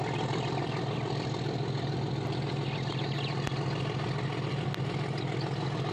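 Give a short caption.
A loud, steady low rumble of running machinery.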